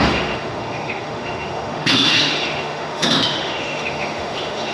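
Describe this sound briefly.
Small birds chirping repeatedly.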